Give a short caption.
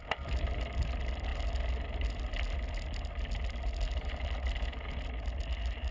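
Rumble and rattle of a bicycle rolling over stone-paved street, picked up through the bike-mounted camera.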